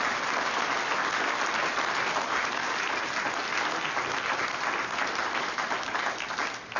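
Audience applauding a speech, a dense steady clapping that dies away in the last second.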